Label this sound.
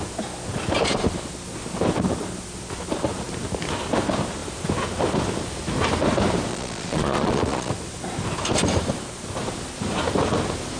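trampoline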